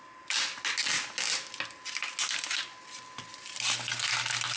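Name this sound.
handling noise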